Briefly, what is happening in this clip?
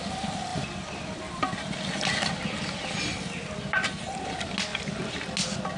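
Duck curry with coconut slices sizzling in an aluminium pot while a metal spatula stirs it, clinking and scraping sharply against the pot several times, and water being poured into the pot.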